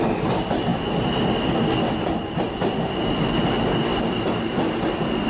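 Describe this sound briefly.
New York City subway trains running through an open-cut station: wheels rumbling and clacking rapidly over rail joints, with a high wheel squeal that comes and goes.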